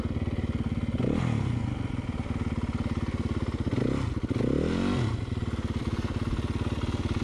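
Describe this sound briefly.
Dirt bike engine running while riding.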